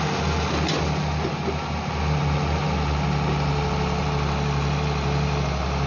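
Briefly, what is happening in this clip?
Diesel engine of a Caterpillar E120 hydraulic excavator running steadily under load as it digs and dumps sand into a dump truck.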